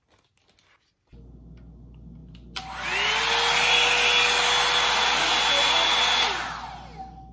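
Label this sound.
hair dryer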